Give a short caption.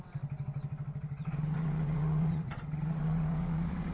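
Small motor scooter engine running just after being started, at low speed. Its pitch rises and falls repeatedly with small throttle changes as the scooter is moved off.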